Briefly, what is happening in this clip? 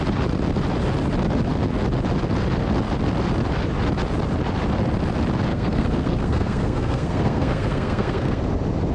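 Steady rush of wind noise on the microphone with road noise from a car travelling at freeway speed.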